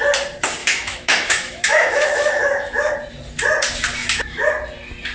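Hands slapping and patting a ball of fresh corn masa flat to shape gorditas, in sharp irregular pats. A dog barks and yelps several times over it.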